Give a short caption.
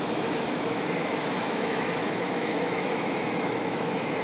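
São Paulo Metro train running through an underground station, with a steady rumble of wheels and motors.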